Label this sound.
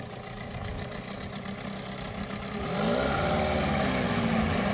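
outboard motor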